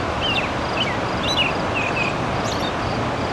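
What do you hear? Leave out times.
Swollen Chippewa River floodwater rushing steadily, with small birds chirping repeatedly over it.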